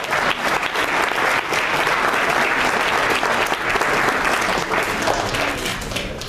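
Audience applauding, many hands clapping steadily, cutting off suddenly near the end.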